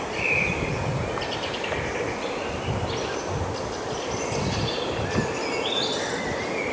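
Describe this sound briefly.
Small woodland songbirds calling and singing over a steady background hiss, with many short chirps and trills scattered throughout.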